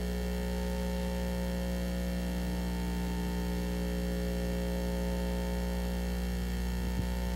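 Steady low electrical mains hum with a few fixed tones over faint hiss, with one faint click near the end.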